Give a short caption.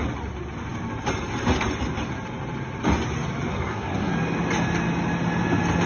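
Side-loading garbage truck's diesel engine revving up and down in repeated cycles, with a whining tone that climbs, holds and drops each time, as the truck's hydraulics work the lift and packer.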